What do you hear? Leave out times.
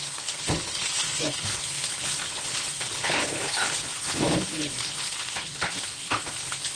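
Fried rice sizzling in a wok while a wooden spatula stirs and tosses it, scraping and knocking against the pan at irregular moments.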